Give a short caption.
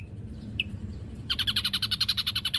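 Ashy drongo singing.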